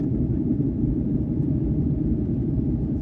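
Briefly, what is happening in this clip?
Steady cabin noise of a Boeing 737-900ER climbing after takeoff: a deep, even rumble from its CFM56-7B engines and the airflow, heard inside the cabin from a window seat by the wing.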